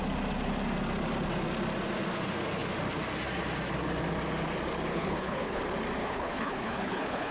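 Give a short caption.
Airbus ACH145 (five-blade H145 D3) helicopter in flight: steady turbine whine and rotor noise.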